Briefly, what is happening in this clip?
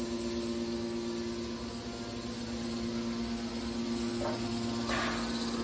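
Hydraulic scrap-metal baler's power unit, an electric motor driving the hydraulic pump, running with a steady two-tone hum over a low rumble.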